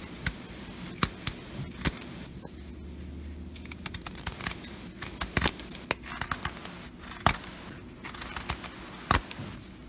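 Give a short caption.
Small carving knife made from a file slicing shavings off a wooden block by hand: a quiet, irregular series of crisp snicks and scrapes, one per cut.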